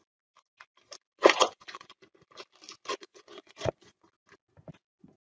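Paper butter wrapper crinkling and rustling as a stick of butter is unwrapped, with a dull knock just before four seconds in as the butter drops into a plastic mixing bowl.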